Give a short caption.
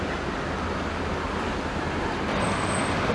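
Hong Kong MTR Light Rail trams running on the rails: wheel-on-rail rolling noise with a few sharp clicks as a Comeng Phase I car crosses the pointwork and moves away. After a cut, a Kawasaki Phase II car approaches round a curve.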